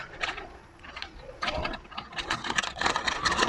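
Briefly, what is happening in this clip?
Plastic milk sachet crinkling and crackling as it is squeezed and emptied into a metal ice cream canister, with light irregular clicks and scrapes.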